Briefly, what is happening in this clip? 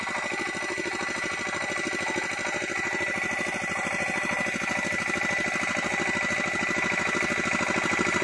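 Kamco power tiller's single-cylinder diesel engine running under load as it drags a leveling board through a flooded paddy field, growing steadily louder as it comes up close.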